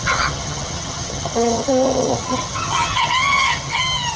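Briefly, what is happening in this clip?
Chickens calling.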